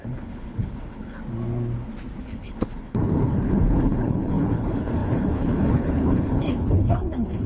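Car road noise heard from inside the cabin while driving at highway speed: a steady low rumble of tyres and engine. It starts abruptly about two and a half seconds in, after a quieter stretch of room noise.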